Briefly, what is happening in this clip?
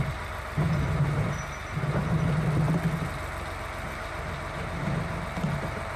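Grab lorry's diesel engine running and revving up and down as the hydraulic grab is worked to load broken-up tarmac.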